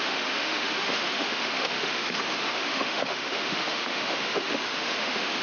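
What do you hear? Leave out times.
A steady, even rushing hiss runs throughout, with a few light knocks and clicks from the plastic HVAC heater box being handled.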